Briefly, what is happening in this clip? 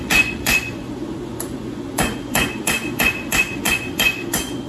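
Hand hammer striking a red-hot steel bar on an anvil.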